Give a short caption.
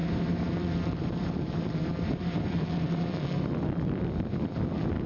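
DJI Phantom 2 quadcopter's electric motors and propellers buzzing steadily, heard from its own onboard GoPro, with wind rushing over the microphone as the drone descends.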